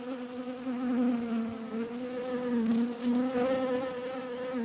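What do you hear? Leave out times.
A bee buzzing in flight: one steady hum with a slight waver in pitch.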